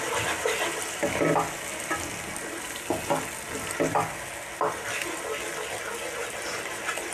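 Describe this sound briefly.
A wooden spoon stirring thick ground-tomato masala as it fries in oil in a non-stick pan, with a steady sizzle.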